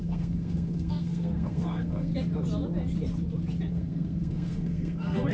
Berchem, Antwerpen, België - tram 15
driving with tram 15 from the city centre to suburb
15 February 2010, ~16:00